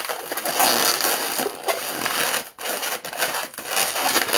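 A pink 260 latex modelling balloon rubbed and twisted in the hands, its latex scrunching and rubbing against itself as bubbles are twisted and locked together, loudest about a second in.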